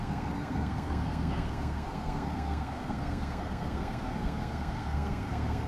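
Steady kitchen background noise: a low rumble with a faint steady hum, which cuts off abruptly about five and a half seconds in.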